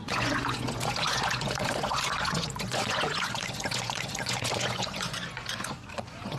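Hands washing chunks of white radish in an aluminium bowl of water: splashing and sloshing as the pieces are rubbed and turned. It eases off about five and a half seconds in.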